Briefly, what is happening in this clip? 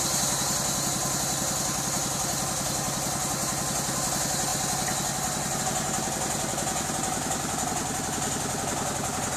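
Sawmill band saw running steadily while its blade rips lengthwise through timber, a continuous machine drone with a steady high whine over it.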